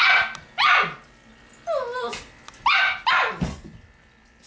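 Shetland sheepdog barking: four sharp, loud barks in two pairs, with a quieter falling whine between the pairs.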